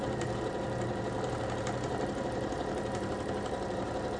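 Electric sewing machine running steadily at speed while stitching a seam, then stopping abruptly near the end.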